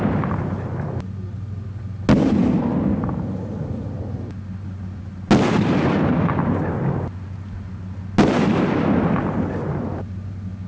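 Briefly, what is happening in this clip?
Tracer mine flower pot pyrotechnic shells fired one after another.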